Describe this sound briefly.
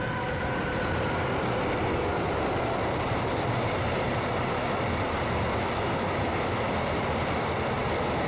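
A freight train hauled by an electric locomotive running past close by, with steady wheel and wagon noise and clickety-clack.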